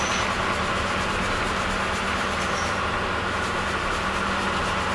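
Crushed graphite flakes and grit shaken back and forth in a hand-held testing sieve, a steady rustling over a constant low hum.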